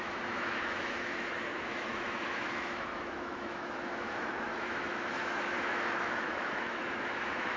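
Distant steady roar of a Boeing 737-700's CFM56-7B jet engines as the airliner slows on the runway after landing, swelling slightly near the end.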